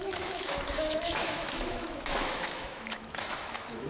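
A string of irregular taps and scuffs, with faint voices under them.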